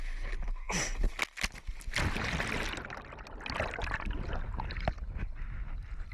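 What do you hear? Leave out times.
Wind buffeting an action camera's microphone while water rushes and splashes under a kiteboard skimming across choppy sea, with several louder splashes.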